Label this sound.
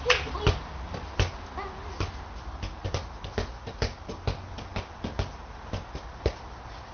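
taps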